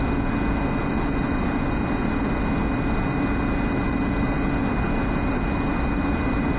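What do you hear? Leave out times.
ÖBB electric multiple unit standing at the platform with its onboard converters and ventilation running: a steady hum with several high, unchanging whining tones over an even background noise.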